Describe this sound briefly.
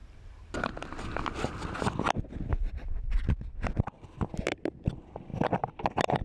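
Camera being handled and jostled.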